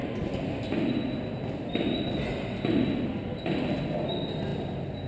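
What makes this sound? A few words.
pull-up bar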